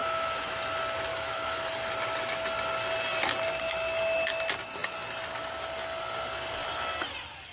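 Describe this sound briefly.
Ryobi compact electric log splitter running, its electric motor and hydraulic pump giving a steady humming whine as the ram pushes a log into the wedge.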